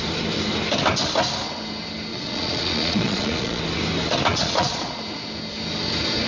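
Cross tee roll forming machine running: a steady motor hum and hiss, broken twice by a quick cluster of metal clacks from its pneumatic tooling stations, about three and a half seconds apart.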